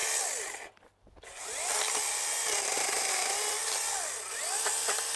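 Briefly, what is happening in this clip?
DEWALT 20V 8-inch cordless pruning chainsaw cutting through a branch in three runs.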